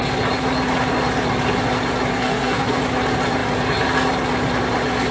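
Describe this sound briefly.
Atlas metal lathe running as a drill in the tailstock is fed into the spinning workpiece: a steady machine hum.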